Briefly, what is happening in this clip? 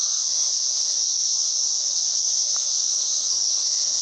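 Steady, high-pitched insect chorus, crickets or similar night-singing insects, running unbroken.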